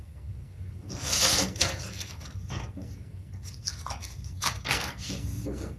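Wooden ice-cream sticks handled on a wooden tabletop: a short scraping rustle about half a second in, then a run of light clicks and taps as sticks are picked up and set down, over a faint steady low hum.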